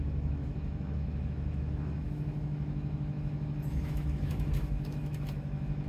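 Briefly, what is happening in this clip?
Double-decker bus engine heard from inside the lower deck, running under load as the bus drives and accelerates. The low engine note shifts at gear changes, and a faint rising whine comes through as it picks up speed.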